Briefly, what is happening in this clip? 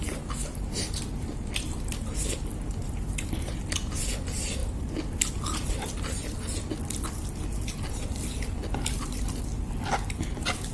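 Close-up eating sounds: chewing with crisp crunches of fried papad, and sharp crackles as papad is crumbled into rice by hand, irregular and continuous over a low steady hum.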